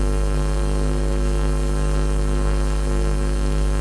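Steady electrical mains hum: a low, unchanging drone with a ladder of evenly spaced higher overtones.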